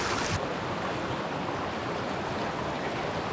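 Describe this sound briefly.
Rocky mountain stream rushing over stones, a steady hiss.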